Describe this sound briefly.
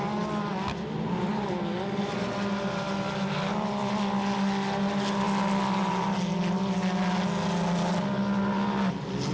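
Side-by-side (UTV) race cars' engines revving up and down as they race on a dirt short course, several engines overlapping.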